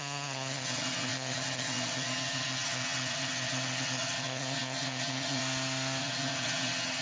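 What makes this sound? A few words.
sawmill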